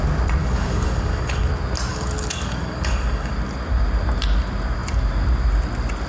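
About six sharp, separate clicks and cracks as roast chicken is torn apart by hand and chewed, small bones and pieces snapping, over a steady low hum.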